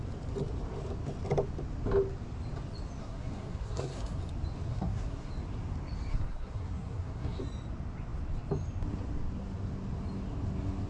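Rope and a PVC pipe handle being worked by hand against a plastic barrel: scattered rustles of rope pulled through and knotted, with light knocks of the pipe on the barrel, over a steady low rumble.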